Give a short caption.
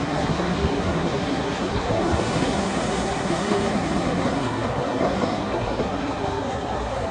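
Nagano Electric Railway 3500 series electric train (ex-Hibiya Line stock) pulling away from the platform.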